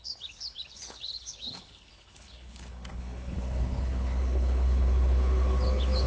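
Small birds chirping in quick rising notes. After about two seconds a small loader's engine comes in, growing louder as it approaches, then running steadily.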